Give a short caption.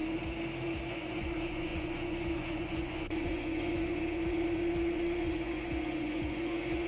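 Electric countertop jug blender running, blending mint leaves, sugar, lemon juice and water into lemonade.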